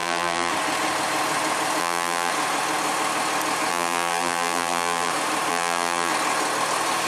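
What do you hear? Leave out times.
Fire engine's diesel engine idling steadily, a constant rumbling hum close by.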